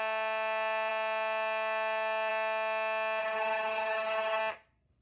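Simplex fire alarm horn sounding one continuous, steady buzzing tone, not in march time. It is powered together with its 2903 light plate and cuts off suddenly about four and a half seconds in.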